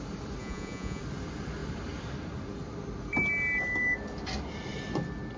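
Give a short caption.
Tacoma Link light rail vehicle running on street track: a steady low rumble.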